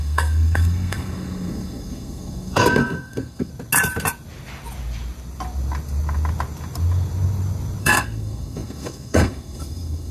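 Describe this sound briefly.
A metal utensil clinking and tapping against a metal mixing bowl while ingredients are stirred: irregular quick taps.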